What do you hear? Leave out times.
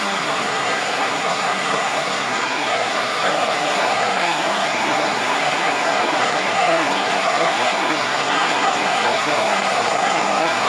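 Nutribullet combo blender motor on its Extract program, blending soaked Irish sea moss into a thick gel.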